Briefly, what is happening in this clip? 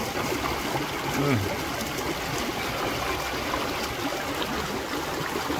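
Steady rush of flowing creek water.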